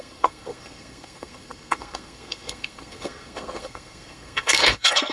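Small clicks and rubbing as a rubber RC crawler tyre is worked onto a plastic beadlock wheel by hand, then a louder, brief clatter of handling noise about four and a half seconds in.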